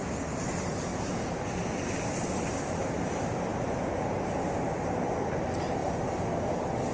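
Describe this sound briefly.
Steady city traffic noise from the street far below a high-rise balcony: an even rush with no separate events.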